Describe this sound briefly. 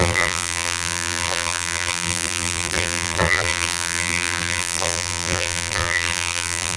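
Marinated chicken sizzling in hot oil in a wok, being stir-fried with a metal spatula that scrapes and clacks against the pan at irregular moments.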